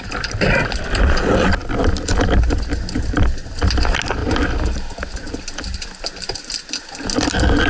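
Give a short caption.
Water moving and bubbling against an underwater camera housing, with scattered clicks and knocks.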